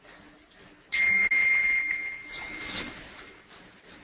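A bright ding about a second in, sounding again a moment later, its ringing tone fading over about two seconds.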